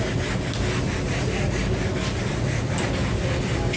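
Felt eraser wiping marker off a whiteboard: a steady, soft rubbing with a few faint scuffs.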